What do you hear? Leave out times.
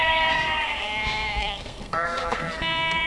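Lambs bleating: four long, faint bleats, each held at a fairly even pitch.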